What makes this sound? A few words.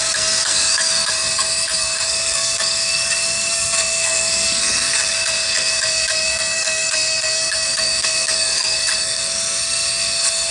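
rotary tool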